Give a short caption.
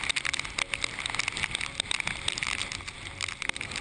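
Hurricane wind and heavy rain: a steady rush of noise, with wind gusting hard against the microphone.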